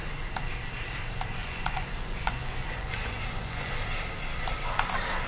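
Computer mouse clicking: several short, sharp clicks at irregular intervals, including a quick pair about two seconds in and a cluster near the end, as a design element is selected and resized.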